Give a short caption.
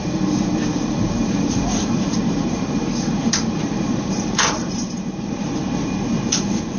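Docklands Light Railway train running slowly into its terminus platform, heard from inside the car.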